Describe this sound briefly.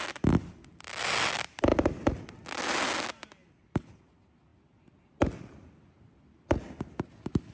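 Fireworks going off in a rapid barrage.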